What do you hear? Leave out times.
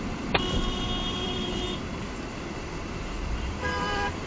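Car horn honks over steady traffic and road noise heard from inside a car.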